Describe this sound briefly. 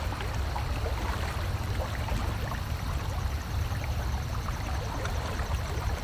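A shallow stream running steadily over stones, a continuous babble of moving water.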